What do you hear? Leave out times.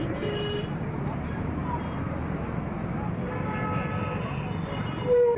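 Busy street crowd: many voices talking at once over vehicle engines and traffic noise, with short horn toots now and then.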